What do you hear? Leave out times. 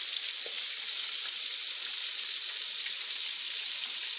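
Flour-coated chicken pieces deep-frying in a pan of hot oil over medium heat: a steady, even sizzle.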